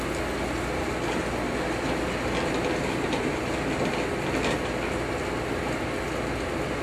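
Butter foaming and sizzling in a hot skillet on a restaurant range, over a steady low rumble of kitchen noise, with a few faint ticks.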